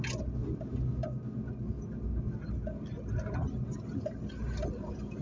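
Car driving slowly on a rough overgrown track, heard from inside the cabin: the engine runs low and steady while gorse and brush branches scrape and tick against the bodywork, with one louder scrape about three and a half seconds in.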